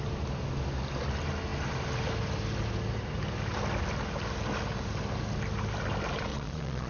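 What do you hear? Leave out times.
Engine of an aluminium crab-fishing workboat running steadily as it motors by, a low hum, with wind blowing on the microphone.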